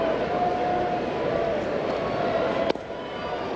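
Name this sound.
crowd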